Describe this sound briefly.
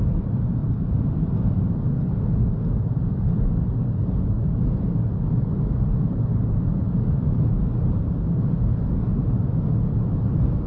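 BMW i3 electric car driving at speed on the motorway: a steady, low rumble of tyre and wind noise, with no engine note.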